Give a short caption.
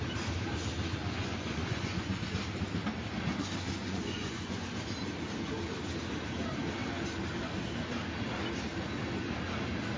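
A BNSF grain train rolling past: a steady rumble and rattle of wheels on rail.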